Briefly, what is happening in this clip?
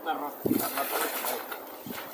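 River water sloshing and splashing as a cast net is gathered and swung by someone wading waist-deep, ending in a splash as the net lands on the water.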